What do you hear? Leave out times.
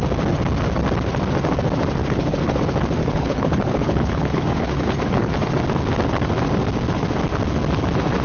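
Steady, loud engine and rotor noise of a light helicopter in flight, heard from inside its cabin.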